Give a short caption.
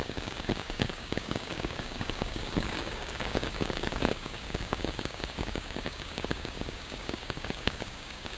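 Steady rain drumming on an umbrella held just overhead: a dense, unbroken stream of individual drop hits over a constant rain hiss.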